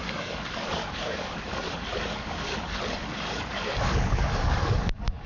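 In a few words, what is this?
splashing water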